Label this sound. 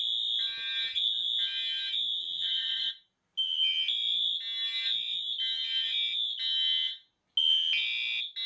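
fire alarm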